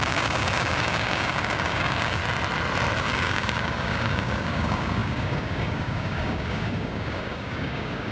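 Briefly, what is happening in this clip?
A Panavia Tornado's twin RB199 afterburning turbofans running at full power with afterburners lit as the jet accelerates on its takeoff roll.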